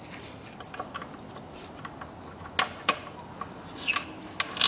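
Scattered small metallic clicks and taps as the drain plug is fitted by hand back into the Kia Sportage's automatic transmission oil pan and left only halfway in, the sharpest about three seconds in and a quick cluster near the end.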